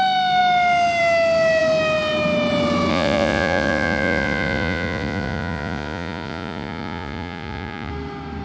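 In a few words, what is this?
fire engine siren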